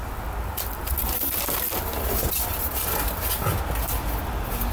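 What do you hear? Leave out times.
Rummaging through packaging in a cardboard shipping box.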